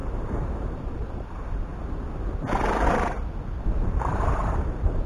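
Wind buffeting a helmet camera's microphone, a steady low rumble, with two louder rushes of noise about two and a half and four seconds in.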